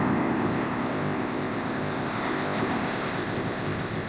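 Ocean surf breaking and washing up a sandy beach, a steady rushing that swells a little about halfway through.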